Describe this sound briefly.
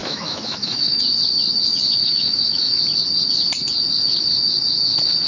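Loud, steady, high-pitched drone of insects.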